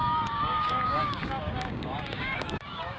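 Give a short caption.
Children's and spectators' voices shouting at a youth soccer game.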